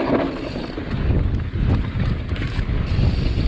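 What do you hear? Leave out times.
Wind rushing over the microphone and tyres rolling over dry dirt as a mountain bike descends a trail at speed, with many small clicks and rattles from the bike over bumps.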